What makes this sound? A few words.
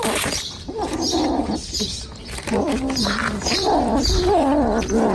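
kitten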